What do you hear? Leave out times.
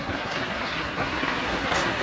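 Freight train of open wagons rolling past: a steady noise of wheels on the rails, full of small rapid clicks.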